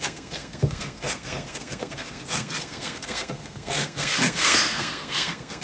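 Black marker pen scratching on paper in many short, quick strokes, faint, with one longer stroke about four and a half seconds in.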